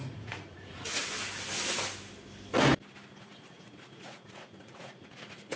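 A capped bottle of fizzy mineral water being opened, gas hissing out for about a second, followed by one sharp clack, loud and sudden, near the middle.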